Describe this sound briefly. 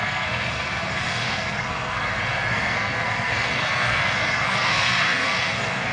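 Parked Airbus A320neo's auxiliary power unit running steadily.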